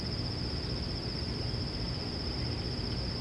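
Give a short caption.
Insect chorus keeping up one steady high-pitched drone, with a few faint bird chirps now and then.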